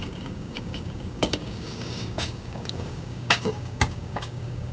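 Mostly near silence with a few small scattered clicks from hands handling meter wires and the receiver. Just before the end, a steady hiss of FM radio static starts suddenly from the receiver.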